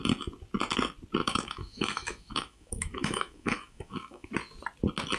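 A hard candy being chewed and crunched in the mouth close to the microphone: a run of irregular crunches, a few a second.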